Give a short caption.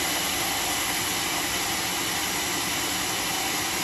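Homemade sawmill cutting along a teak log: a steady, loud run of the saw blade through the wood, with a faint steady whine and two sharp knocks along the way.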